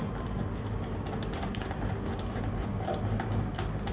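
Screwdriver turning a terminal screw on a magnetic contactor to clamp a wire: faint scattered clicks and scrapes, over a steady low hum.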